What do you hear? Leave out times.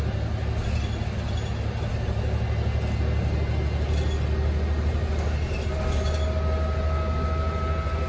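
City bus engine and drivetrain under way, a steady low rumble with a whine that climbs as the bus gathers speed.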